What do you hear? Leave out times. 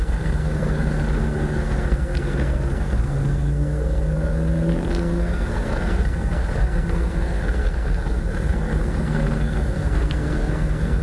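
BMW E36 328i straight-six engine running at moderate revs while driving, its pitch rising and falling with the throttle through the bends, under a heavy steady low rumble of wind and road noise on the car's outside.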